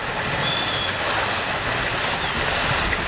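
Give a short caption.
Steady low rumble and hiss of a safari vehicle's engine idling.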